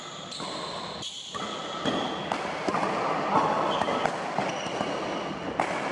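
Doubles badminton rally: repeated sharp racket hits on the shuttlecock, with shoes squeaking briefly in high-pitched chirps and footsteps on the court floor.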